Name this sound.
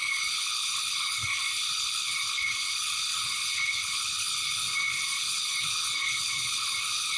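insects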